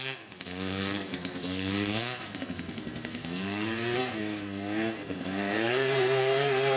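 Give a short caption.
Youth ATV's small two-stroke engine revving up and down over and over as it is ridden.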